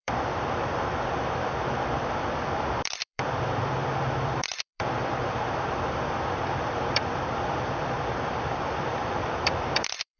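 Steady background hiss with a low hum, broken by five brief complete dropouts, each marked by a short high click: the camera cutting its own sound while it takes still pictures during filming.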